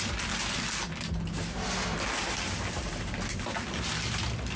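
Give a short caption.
Plastic produce bags and cardboard boxes rustling and crinkling as they are rummaged through by hand, in irregular bursts of crackling.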